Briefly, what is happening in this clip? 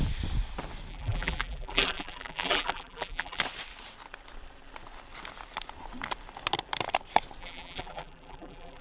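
Camping gear being handled: irregular rustling and light knocks.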